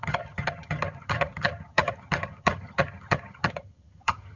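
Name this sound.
stick blender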